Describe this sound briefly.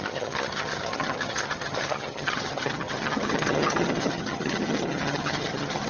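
Lifted E-Z-GO golf cart on 22-inch tires driving along a rough dirt trail: the steady rumble and rattle of the cart, with the tires crunching over leaves and gravel.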